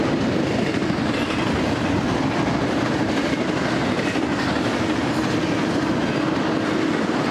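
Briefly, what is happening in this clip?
Union Pacific double-stack intermodal freight cars rolling past: a steady rumble of steel wheels on rail, with a low hum that holds level throughout.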